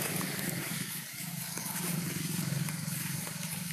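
Steady low engine drone at constant speed, a fine rapid pulsing under a high hiss.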